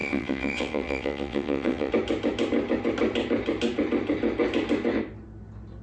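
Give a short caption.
Vintage Powertronic portable record player being tried with a 45: handling clicks and knocks first.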